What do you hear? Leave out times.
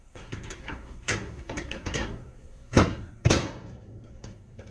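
Cordless drill-driver running in short trigger bursts, driving screws into the sheet-metal back panel of a range.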